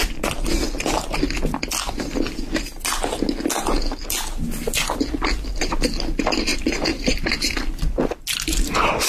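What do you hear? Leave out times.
Close-miked eating of crisp pastries: sharp crunching bites into flaky pie crust and crusty cream-puff shells, with chewing in between.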